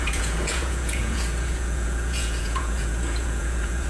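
Wooden spatula stirring a thin tomato sauce in a stainless steel pan: faint sloshing with a few light taps against the pan, over a low steady hum.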